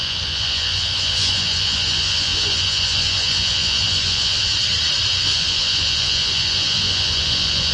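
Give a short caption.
Steady, high-pitched insect chorus droning without a break.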